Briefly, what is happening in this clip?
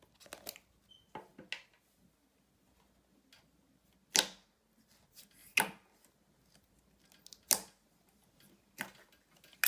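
Glossy slime being pressed and poked by fingers, giving separate sharp sticky pops and squelches as air pockets burst.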